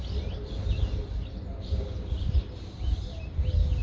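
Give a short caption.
Small birds chirping busily in quick, short notes, over a low rumble with a few soft thumps.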